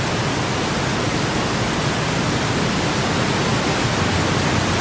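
Steady, even hiss of the diving arena's background noise, with no distinct sounds in it.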